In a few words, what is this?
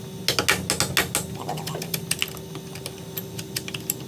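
ratchet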